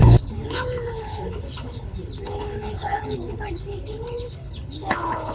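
Domestic chickens clucking, with many high, quick falling peeps running through. A brief loud burst right at the start is the loudest moment.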